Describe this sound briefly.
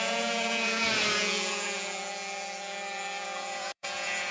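Small two-stroke Honda Dio racing scooter engine at full throttle down the drag strip.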